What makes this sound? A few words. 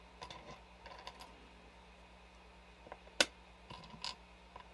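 metal charms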